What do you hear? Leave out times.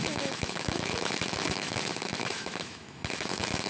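Ground firework fountains spraying sparks with dense, rapid crackling pops, with a few brief lulls as one fountain dies down and another carries on.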